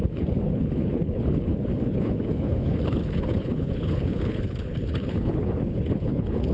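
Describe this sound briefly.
Steady, loud wind noise on the microphone of a camera riding on a mountain bike descending a dirt trail, with the tyres and frame giving frequent small clicks and knocks over the rough ground.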